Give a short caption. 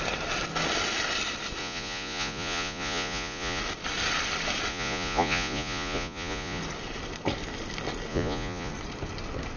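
Passata tomato sauce going into a hot pan of browned onion and garlic in olive oil: a loud sizzle that slowly dies down as the sauce settles, with a few clicks.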